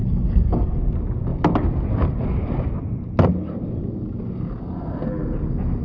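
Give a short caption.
Skateboard wheels rolling on a plywood skatepark surface, a steady low rumble.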